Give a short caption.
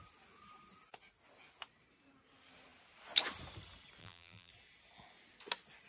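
Steady insect chorus holding two constant high-pitched tones.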